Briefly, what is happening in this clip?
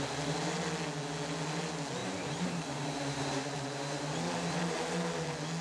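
The eight electric motors and propellers of a hovering Oktokopter XL octocopter, heard from on board: a steady, many-toned drone whose pitch wavers up and down as the motors adjust thrust.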